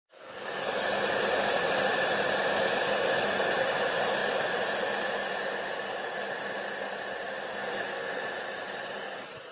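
Handheld hair dryer blowing steadily, a rushing air noise with a faint steady whine, switched on just after the start and building up over the first second.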